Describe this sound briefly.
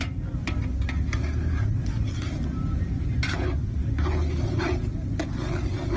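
A metal ladle stirring shredded vegetables in hot liquid in a large aluminium cooking pot, scraping and clinking against the pot's sides again and again over a steady low rumble.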